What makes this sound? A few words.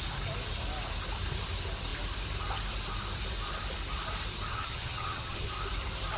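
cicada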